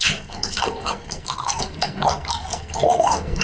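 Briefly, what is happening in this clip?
Close-miked wet chewing of a whole abalone: many irregular sticky clicks and smacks of the mouth, louder in a few bunches.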